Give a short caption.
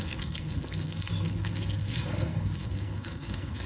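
Scattered small clicks and crackles of a smashed phone's metal frame and broken pieces being gripped and bent by hand.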